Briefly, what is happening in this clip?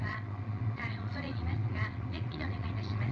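Interior running noise of a 200 series Tohoku Shinkansen car at speed: a steady, loud low rumble, with indistinct speech over it.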